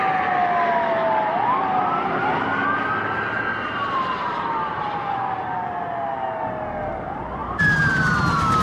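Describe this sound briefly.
Several police car sirens wailing together, their pitch sweeping up and down and overlapping.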